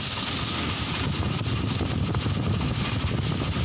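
Cabin noise inside a moving passenger bus: a steady engine and road rumble with hiss. It turns a little louder with scattered knocks and rattles from about one and a half seconds in.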